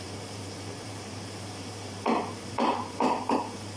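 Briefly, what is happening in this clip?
Espresso machine running with a steady low hum while a shot pours.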